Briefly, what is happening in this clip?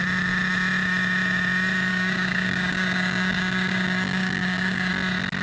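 Nitro RC buggy engine.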